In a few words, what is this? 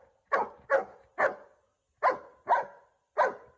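dog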